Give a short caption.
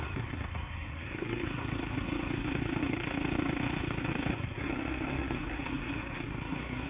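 Honda TRX450R sport quad's single-cylinder four-stroke engine running under throttle, heard from on board, with plenty of clatter and scraping. The engine note steps up and down several times as the rider shifts and changes throttle.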